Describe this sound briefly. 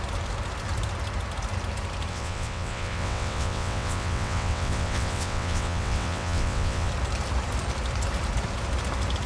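Steady rain with many separate drops ticking and dripping, over a low rumble.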